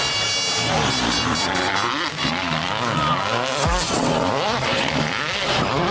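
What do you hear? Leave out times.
Rally car's turbocharged engine revving hard, its pitch rising and falling again and again through gear changes as the car slides through a gravel corner.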